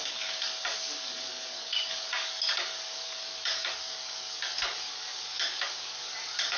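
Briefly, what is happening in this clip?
Irregular light metallic clicks and clinks of a hand socket tool on the motorcycle's rear shock mounting bolts, over a steady hiss.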